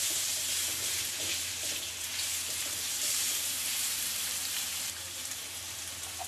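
Sliced sausage and green chilies sizzling in hot oil in a wok while being stir-fried with a spatula, a steady frying hiss over a low hum. The sizzle eases a little about five seconds in, as the stirring stops.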